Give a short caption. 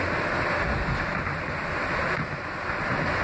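R160B subway car running along the track, heard from inside the car: a steady rushing and rumbling of wheels on rail, with a few sharp clicks.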